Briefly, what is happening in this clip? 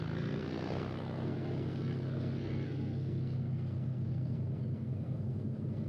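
Lockheed P-38 Lightning's twin Allison V-12 piston engines running as the fighter taxis, a steady propeller-engine drone.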